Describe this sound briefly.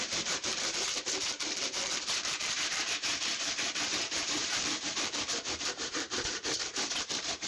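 Hand rasp scraping Styrofoam in rapid, continuous strokes, a harsh scratching hiss.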